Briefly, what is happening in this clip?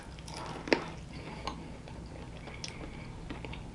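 Close-miked chewing of a saucy, crispy-skinned Thai peanut chicken wing: wet mouth smacks and a few short crunches.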